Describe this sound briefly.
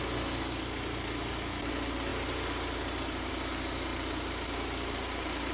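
Small petrol engine of a homemade band sawmill running.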